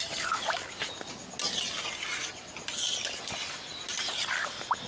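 Metal spoon stirring and scraping against a metal pan of boiled masoor lentils, with irregular scrapes and clinks.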